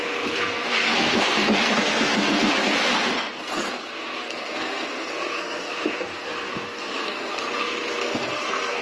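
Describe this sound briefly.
Power drain auger working a grease-clogged kitchen sink drain line, its cable rattling and clattering.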